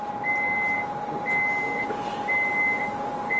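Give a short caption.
Door-closing warning beeps of a Lastochka (Siemens Desiro RUS) electric train.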